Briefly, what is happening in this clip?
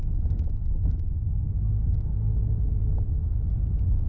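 Steady low engine and road rumble of a moving road vehicle.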